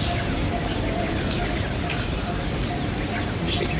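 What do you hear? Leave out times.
Outdoor ambience.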